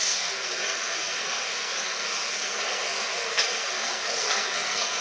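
Steady hiss of a distant steam-hauled train standing at the platform, with a faint click about three and a half seconds in.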